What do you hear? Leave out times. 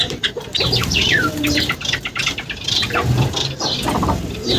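Small aviary finches, Gouldian finches among them, giving many short, sharp chirps that slide down in pitch, often in quick clusters, with occasional wing flutters as birds fly about the cage.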